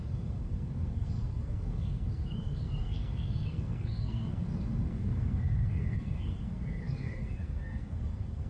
Lord's Bushes. Epping Forest
Birds, insects and various aircraft. Recorded on a Zoom H2n.